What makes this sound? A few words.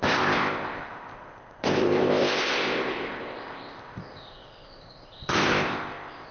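fireworks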